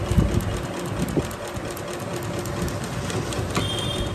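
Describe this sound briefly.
Double-needle walking-foot industrial sewing machine (Jagking JK-4420D) stitching thick leather, its needle bar beating out a rapid, even ticking over the steady hum of the motor.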